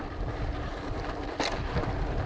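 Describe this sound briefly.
Mountain bike rolling fast down a loose gravel track, heard from an action camera on the rider: wind buffeting the microphone and tyres crunching over stones.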